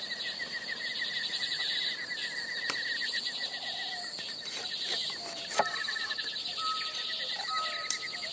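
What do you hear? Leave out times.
A large cleaver-style knife chopping vegetables on a wooden cutting board: a few sharp chops.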